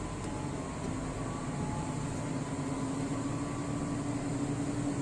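Diesel railcar engine heard from inside the cabin, revving up as the train starts to pull away from a station. It is a steady drone that rises slightly in pitch and grows a little louder.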